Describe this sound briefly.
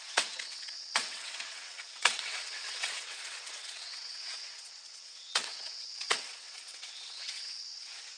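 Sharp blade chops, about nine of them at uneven spacing, over a steady high insect buzz.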